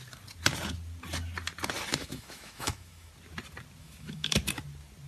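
Plastic CD jewel case and its paper booklet being handled: short rustles and scrapes with a string of sharp plastic clicks, the loudest about four and a half seconds in.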